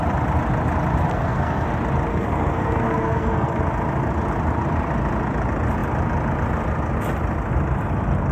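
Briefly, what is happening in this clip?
Daewoo Winstorm's VCDi 16V four-cylinder turbodiesel idling steadily, close up with the bonnet open.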